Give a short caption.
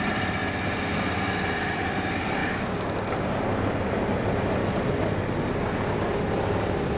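Yanmar 52-foot boat's diesel engine running steadily under way, with water rushing along the hull.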